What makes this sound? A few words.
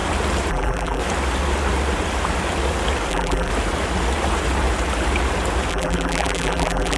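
background noise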